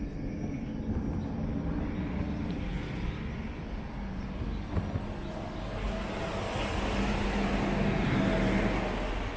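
A motor vehicle passing close by: a steady traffic rush that builds to its loudest near the end, then begins to fade.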